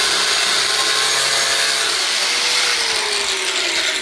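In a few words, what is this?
angle grinder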